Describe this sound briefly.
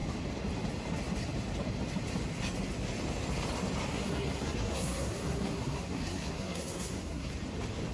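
Bauxite freight train's tank wagons rolling past with a steady loud rumble of wheels on rail, broken by a few brief high-pitched wheel squeals.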